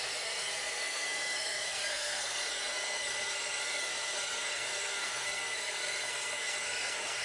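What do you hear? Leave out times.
Compact 300-watt craft heat gun running, its small fan giving a steady hiss with a high whine. The tone shifts slightly a few times.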